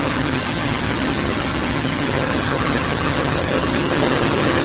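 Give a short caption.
Diesel engine of heavy earthmoving machinery running steadily, its pitch drifting slightly up and down over a steady mechanical noise.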